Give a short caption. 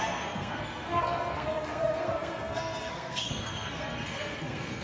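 A basketball bouncing on a hardwood gym floor during play, mixed with the voices of players and spectators, echoing in a large gym.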